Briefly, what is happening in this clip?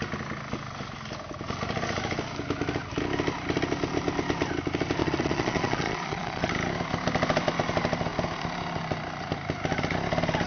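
Trials motorcycle engine (a Scorpa) revving up and down as the throttle is worked over rough, rocky ground.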